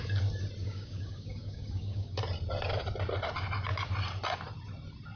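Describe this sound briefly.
A utensil clinking and scraping against a frying pan as a thin cooked egg sheet is lifted out, in several short scattered bursts over a low steady hum.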